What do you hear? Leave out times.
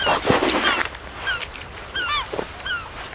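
Birds calling over and over in short, quick notes.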